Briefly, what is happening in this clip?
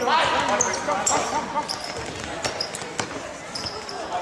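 An indoor football being kicked and bouncing on a sports-hall floor, with children's and spectators' shouts echoing in the hall.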